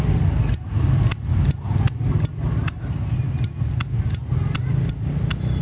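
Zippo lighter lid flicked open and snapped shut again and again, a crisp metallic click-clack about two to three times a second starting about a second in, over a steady low traffic rumble.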